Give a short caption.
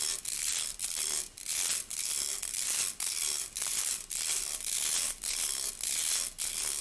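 Plastic rainbow slinky tipped back and forth between two hands, its coils clattering and slapping together.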